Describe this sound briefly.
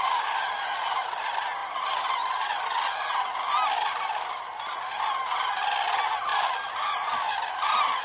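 Common cranes calling in flight, many loud trumpeting calls from passing flocks overlapping into a continuous chorus.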